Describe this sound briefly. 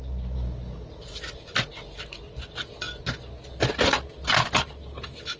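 Drafting tools, a metal ruler, a plastic set square and a pen, handled and slid across a sheet of board on a cutting mat: scattered clicks and scrapes.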